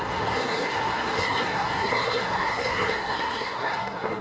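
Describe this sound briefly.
Horn of a GE P42DC locomotive leading an Amtrak passenger train, sounding for a grade crossing.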